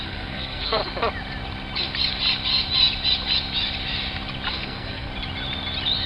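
Ducklings peeping faintly: a couple of falling calls about a second in, then a quick run of high peeps from about two to nearly four seconds in, over a steady low hum.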